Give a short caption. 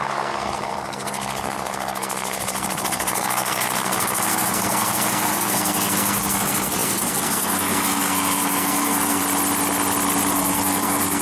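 Two-stroke Rotax 582 engine of a single-seat Merlin gyroplane running with its rotor turning.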